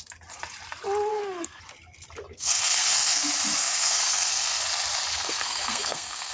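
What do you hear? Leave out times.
Fish pieces frying in hot oil in an iron kadai.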